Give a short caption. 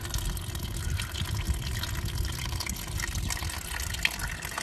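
A thin stream of water splashing steadily from the spout of a hand-pump-style garden water fountain into its bucket, while the fountain's small electric pump runs at its lowest setting and the upper bucket is still filling. An uneven low rumble lies underneath.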